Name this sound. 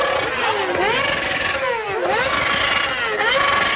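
motorcycle engine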